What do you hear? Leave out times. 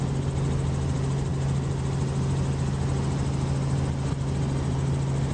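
Helicopter in flight heard from inside the cabin: a loud, steady drone of rotor and engine with a strong low hum.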